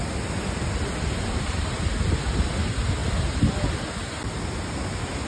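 Waterfall rushing steadily, heard close, with a deep rumble underneath.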